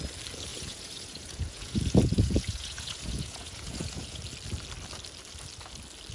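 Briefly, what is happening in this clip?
Chicken legs deep-frying in hot oil in a cast iron skillet: a steady bubbling sizzle.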